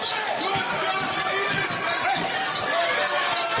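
A basketball being dribbled on a hardwood court, with arena crowd noise and voices around it.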